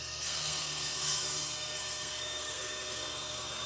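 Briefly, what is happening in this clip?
Table saw cutting through a plywood panel.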